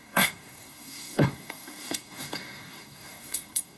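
Two sharp clicks about a second apart, then two faint ticks near the end: small hard objects knocking together as feeding gear and the enclosure are handled.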